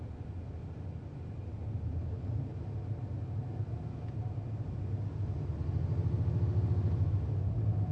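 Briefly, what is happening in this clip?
Cummins ISL9 straight-six diesel engine of a NABI 40-foot transit bus, heard from on board, running with a steady low rumble.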